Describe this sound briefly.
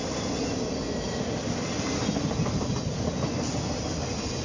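Freight train of autorack cars rolling past, wheels clacking steadily over the rail joints.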